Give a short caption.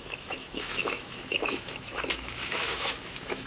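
Mouth-noise eating sounds: a man biting into and chewing a mouthful of food wrapped in a piece of tortilla, close to the microphone, with irregular wet smacks and clicks throughout.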